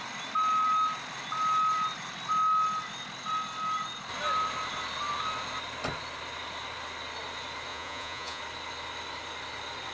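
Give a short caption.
Ambulance reversing alarm sounding.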